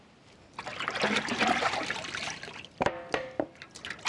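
Water pouring and splashing over raw buffalo leg bones as they are washed in a metal basin. About three seconds in comes a metal clank with a brief ring.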